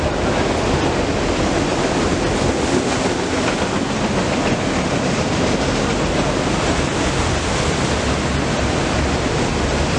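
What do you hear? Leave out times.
Freight train cars rolling past directly below: a steady, even rush of wheels on rail.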